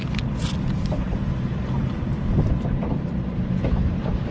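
Steady low hum of the fishing boat's motor, with wind on the microphone. A small plastic packet of pinch weights crinkles in the first second.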